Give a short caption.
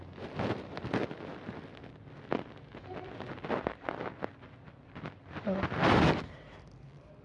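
Scattered light clicks and taps at an irregular pace, as fingers tap and scroll on a phone held close to its microphone.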